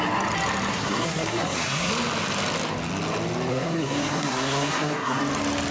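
Demolition-derby car engines revving as the cars push against one another, their pitch rising and falling over one another.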